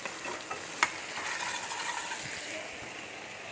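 Chunks of meat and potato frying in oil in a metal kadai, a steady sizzle, with a sharp click of the metal spatula against the pan about half a second in.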